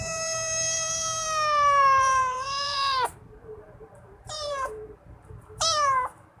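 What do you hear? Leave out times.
A cat meowing.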